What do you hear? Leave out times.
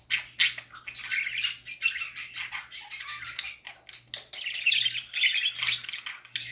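Budgerigars chattering and warbling: a fast, near-continuous run of chirps, clicks and squawks with short pauses.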